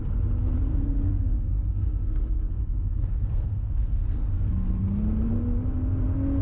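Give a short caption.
Air-cooled flat-six of a classic Porsche 911 safari rally car, heard from inside the cabin, driven hard: the engine note climbs in pitch again and again and drops back at each shift or lift, about six surges in all, over a heavy low rumble.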